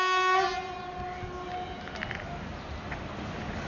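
WAP-4 electric locomotive's horn sounding one short, loud blast that cuts off about half a second in, its echo fading over the next second. The steady low rumble of the oncoming train runs underneath.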